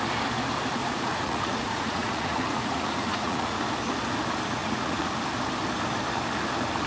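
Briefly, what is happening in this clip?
Steady rushing noise of running water in the aviary's pond, even and unbroken, with a few faint short high ticks.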